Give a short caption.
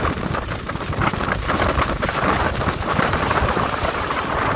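Steady rush of sea water and wind at a moving ship's bow.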